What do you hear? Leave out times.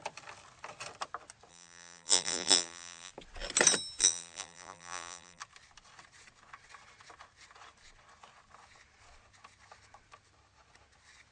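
Hand ratchet and wrench clicking and clanking on steel as a nut and bolt on the underbody reinforcing plate are worked loose.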